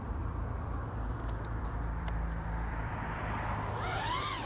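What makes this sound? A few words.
drone motors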